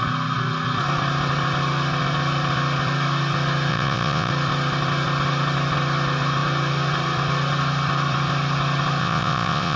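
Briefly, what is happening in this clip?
Pressure washer running steadily: a constant engine hum under the hiss of high-pressure water spray.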